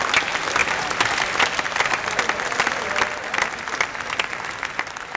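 Audience applauding, a dense patter of clapping with a few voices mixed in; the applause thins out near the end.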